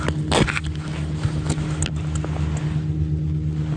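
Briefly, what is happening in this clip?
A small boat's outboard motor running steadily.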